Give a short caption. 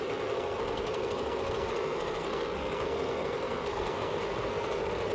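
Goped GP290 two-stroke engine with an expansion-chamber exhaust running steadily and loudly.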